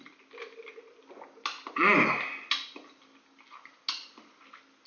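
Drinking from a plastic shaker cup: sips and swallows with several short, sharp mouth clicks and lip smacks, and a short vocal sound about two seconds in.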